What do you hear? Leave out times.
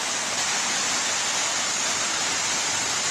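Heavy rain pouring steadily on trees and rooftops, an even, unbroken hiss.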